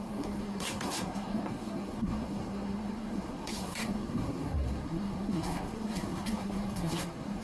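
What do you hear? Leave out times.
Scattered light clicks and taps of a spatula and cardboard cake board being handled and turned while cream frosting is smoothed onto a cake, over a steady low hum.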